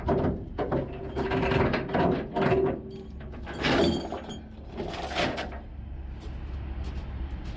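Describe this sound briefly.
Ratchet chain binder being cranked to slacken a tie-down chain.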